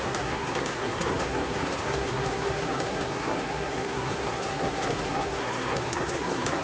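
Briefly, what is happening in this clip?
Hand-operated bat rolling machine turning a DeMarini Voodoo One BBCOR bat between its rollers: a steady rolling noise with a dense patter of light ticks and a faint steady hum.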